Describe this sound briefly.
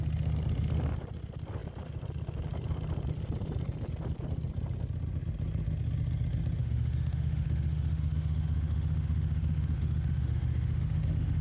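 2010 Ducati Streetfighter's 1099 cc L-twin idling through Termignoni carbon twin silencers, a steady, even beat.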